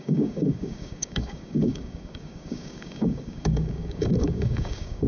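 Irregular dull thumps and a few light clicks from a plastic fishing kayak being knocked about as a caught pollock and a fishing rod are handled on board.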